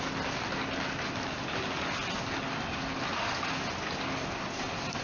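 Supermarket background noise: an even, steady hiss with a faint, broken low hum beneath it.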